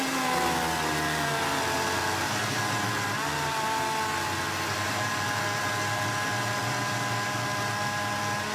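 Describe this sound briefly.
Countertop blender running at high speed, puréeing cooked vegetables into a vegan cheese sauce.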